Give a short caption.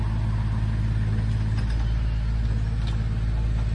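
JCB micro tracked excavator's small Perkins diesel engine running steadily while the machine is worked.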